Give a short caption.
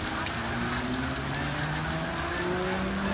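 Steady rain falling, a constant hiss of rain on roofs and the deck.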